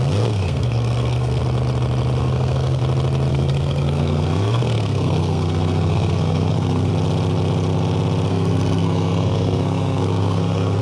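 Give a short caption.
1963 Ford Falcon drag car's engine idling, with a few quick throttle blips that rise and fall in pitch.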